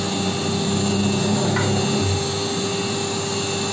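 A workshop motor running steadily: a constant hum and hiss with no change in pitch, with some low rubbing or handling noise in the first couple of seconds.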